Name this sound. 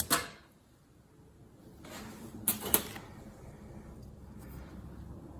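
pouring pitcher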